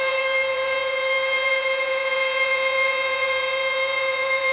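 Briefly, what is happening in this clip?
ACA Screamer S-2 rotating electromechanical outdoor warning siren being tested on its steady Full Alert signal.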